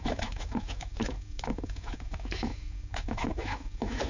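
A spoon stirring slime that is just activating with liquid starch in a plastic bowl: a run of irregular sticky clicks and smacks.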